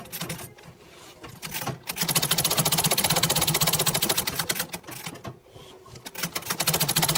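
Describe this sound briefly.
Antique treadle sewing machine doing free-motion embroidery.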